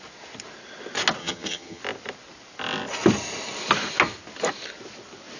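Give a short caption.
Screwdriver prying and scraping at a plastic dashboard trim panel: scattered clicks, creaks and small knocks.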